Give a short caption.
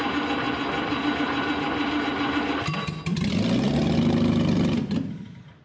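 Jaguar 2.4-litre twin-cam straight-six engine, freshly rebuilt, being started for the first time.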